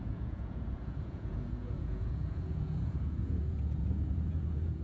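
Bus engine running, heard as a steady low rumble inside the cabin; it grows louder about two seconds in.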